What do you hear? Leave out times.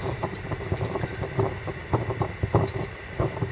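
Freshly lit methanol wick burner in a DIY fuel can under a camp stove, chugging: a faint, irregular run of soft pops and puffs as the young flame sputters, before the burner heats up and goes quiet.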